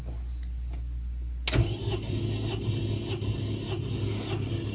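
A steady low hum, then a clunk about one and a half seconds in as the starter engages and a Rover K-series four-cylinder petrol engine cranks over on its starter motor with an even, pulsing rhythm. It does not fire, because the spark plugs are out for a compression test.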